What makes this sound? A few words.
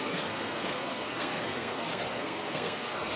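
ocean waves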